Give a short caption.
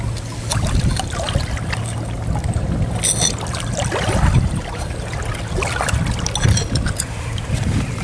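Shallow water trickling and splashing among wet shoreline rocks as hands pick through stones and shards, with scattered clicks of stone and shard.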